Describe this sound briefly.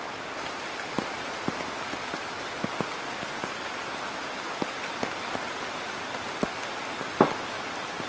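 Rain falling on the leaves of the Amazon rainforest canopy.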